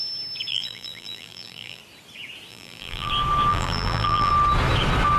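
Birds chirping faintly. About three seconds in, a heavy vehicle's engine fades in and grows steadily louder, with a reversing alarm beeping about once a second.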